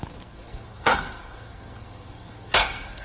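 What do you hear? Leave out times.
Hand-forged train-rail axe chopping into a log round, about fourteen sharp chops.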